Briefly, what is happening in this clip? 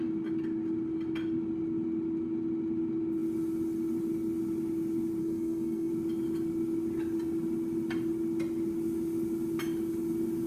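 Steady hum of an air fryer's fan running while food cooks, with a handful of sharp clicks and taps from a utensil on a tray and dishes.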